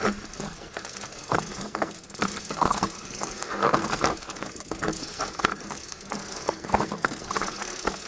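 Diamondback Mason Pro hardtail mountain bike rattling and clattering as it rolls over a rocky dirt trail, with irregular knocks as the tyres hit rocks and ruts.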